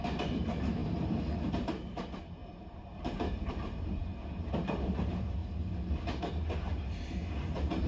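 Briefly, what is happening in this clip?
Passenger train running on the rails, heard from inside the carriage: a low rumble with wheels clicking over the track.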